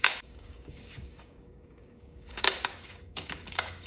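Clear putty slime packed with chunky glitter being pressed and kneaded by hand, giving sharp pops and crunchy crackles: one pop at the start, then a run of about five pops and crunches in the second half.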